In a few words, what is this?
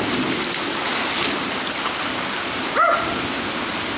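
dog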